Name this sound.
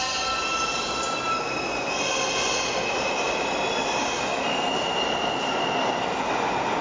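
subway train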